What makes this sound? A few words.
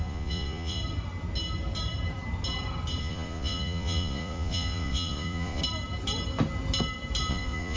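locomotive bell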